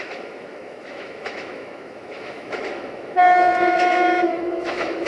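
Diesel railcar approaching: its wheels clack over rail joints, then about halfway through its horn sounds one steady blast of about two seconds.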